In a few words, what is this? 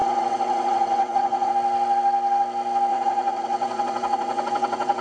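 metal lathe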